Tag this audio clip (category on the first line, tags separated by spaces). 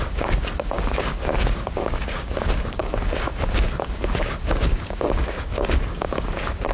Sound effects > Human sounds and actions
handheld Mono Pouch Tascam Urbain walk Wind-cover WS8